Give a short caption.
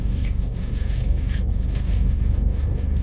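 Chewing a mouthful of burger and a paper napkin rustling against the face, with scattered small clicks, over a steady low hum inside a car's cabin.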